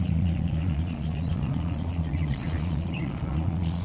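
Outdoor ambience: a steady high-pitched insect drone over a continuous low rumble.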